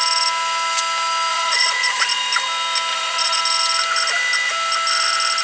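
Creality Ender 6 3D printer running: a steady fan hum with stepper-motor whines at several pitches that switch on and off and change as the axes move.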